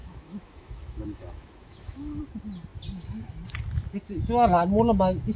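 A steady, high-pitched insect drone, wavering slightly in pitch, with a low rumble underneath; a voice starts talking over it about four seconds in.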